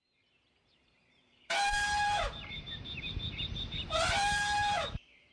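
Elephant trumpeting twice, two loud horn-like calls about two seconds apart, with a low noisy rumble between them.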